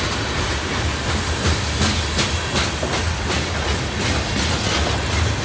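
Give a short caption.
Freight train of tank cars and covered hoppers rolling past: a steady low rumble of wheels on rail with rapid clicking and clacking over the joints, and a faint high wheel squeal at times.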